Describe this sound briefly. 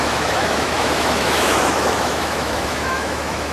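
Small Black Sea waves breaking and washing up the sand, in repeated swells over a steady hiss.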